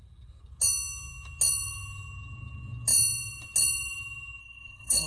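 Schatz 8-day ship's bell clock striking its bell in three pairs of strokes, each stroke ringing on and fading. The pairs follow ship's-bell time, sounding six bells for three o'clock.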